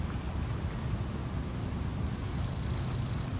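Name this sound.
bird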